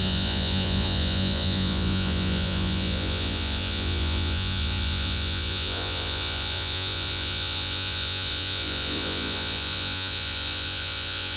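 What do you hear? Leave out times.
A 5-axis CNC router's 12 kW water-cooled spindle milling a granite block under a water-coolant spray: a steady machine whine and grinding of the cutter in stone.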